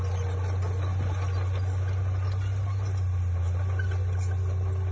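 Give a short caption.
Heavy earthmoving machine's diesel engine running steadily, a constant low drone without revving or pauses.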